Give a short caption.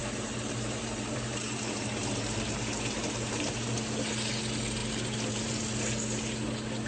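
Food frying in butter in a pan: a steady sizzle over a low hum.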